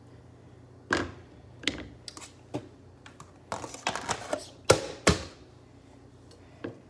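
Irregular taps, clicks and knocks of kitchen items and utensils being handled by a stovetop. The two loudest knocks come a little after five seconds in.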